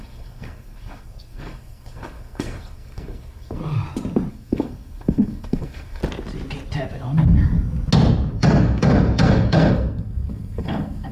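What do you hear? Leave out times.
Under-truck work on a rear leaf spring: scattered footsteps and clinks of tools.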